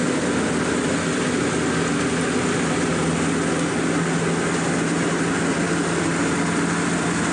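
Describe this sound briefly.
Zoomlion EH100 tracked rice combine harvester running under load as it cuts and threshes rice: its diesel engine and threshing machinery give a loud, steady, dense running sound.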